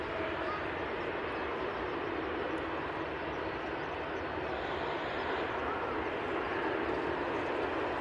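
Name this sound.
jet engine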